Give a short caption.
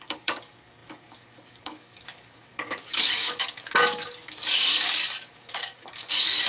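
Tennis racket string being woven over and under the main strings and drawn through, heard as repeated hissing zips of string rubbing on string.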